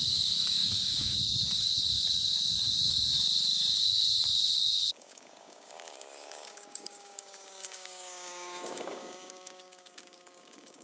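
A steady, high-pitched insect chorus with a low rumble beneath it, cut off abruptly about halfway through. The rest is quieter, with a faint drawn-out call of several steady tones whose source is unclear.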